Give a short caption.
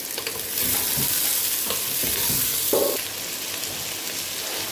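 Chopped vegetables sizzling in hot oil while being stirred with a wooden spoon.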